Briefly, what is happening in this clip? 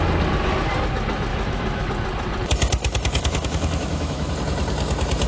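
Diesel engines working hard under load in a tug of war: the Eicher 242 tractor and the Tata Sumo Gold pulling against each other on a tow strap, with a rapid, even clatter of engine firing.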